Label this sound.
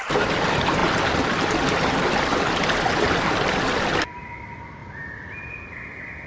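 running water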